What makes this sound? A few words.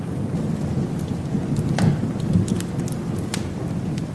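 ambience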